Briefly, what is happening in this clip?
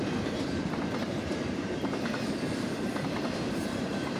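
Double-stack container well cars of a BNSF intermodal freight train rolling steadily past, wheels clattering over the rails.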